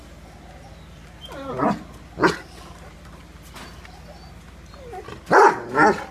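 Big dogs, a Great Dane and a Rottweiler, barking. There are two barks about two seconds in, the first sliding down in pitch, then two louder barks near the end.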